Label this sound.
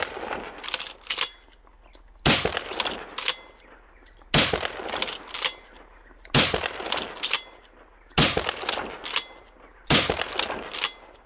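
shotgun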